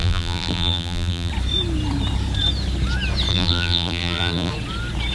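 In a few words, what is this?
birds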